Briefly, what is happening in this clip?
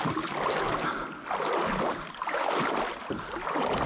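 Water splashing and trickling around a kayak's hull in a shallow river.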